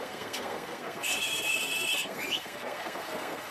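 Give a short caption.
Heavy diesel machinery running steadily.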